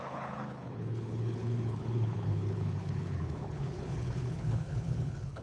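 The 5.7-litre Chevy V8 of an Ultima Sportster running as the car is driven, a steady engine note that shifts in pitch about three seconds in.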